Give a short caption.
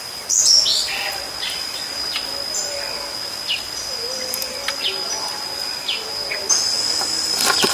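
Knife chopping long beans on a wooden cutting board: a run of light quick taps.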